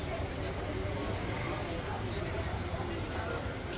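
Indistinct chatter of people talking over a steady low rumble.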